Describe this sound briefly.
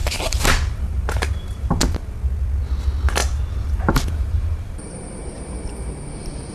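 Aluminium foil takeaway tray being handled and opened, with wooden cutlery against it: scattered sharp clicks and foil crinkles over a low handling rumble.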